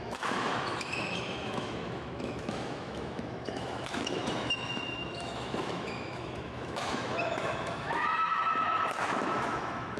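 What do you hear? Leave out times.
Badminton rally in a large reverberant hall: sharp racket strikes on the shuttlecock and thuds of footwork, with court shoes squeaking on the floor in short, high squeals.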